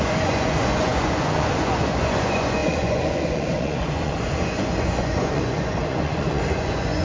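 Freight train of autorack cars rolling past at close range: a steady rumble of steel wheels on rail.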